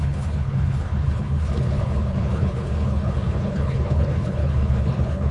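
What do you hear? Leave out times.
Steady low mechanical rumble of a running machine.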